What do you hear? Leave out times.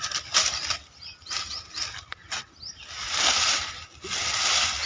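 Leafy branches and dry twigs rustling in irregular bursts as a bundle is gathered up and dragged over dry stubble.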